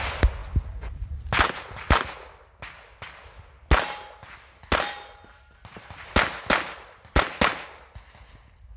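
An AR-style carbine being fired in a rapid string of about a dozen shots, several in quick pairs about half a second apart. Each shot trails off briefly.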